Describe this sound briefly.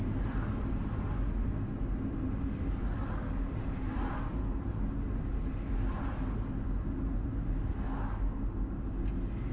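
Road noise of a moving car heard from inside the cabin: a steady low rumble of engine and tyres.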